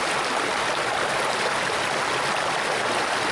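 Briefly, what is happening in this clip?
Water of a small, fast-flowing creek rushing over rocks: a steady, even rush with no breaks.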